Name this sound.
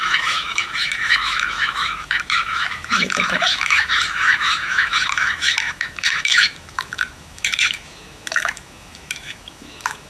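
spoon in mug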